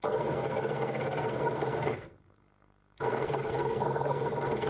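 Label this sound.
scroll saw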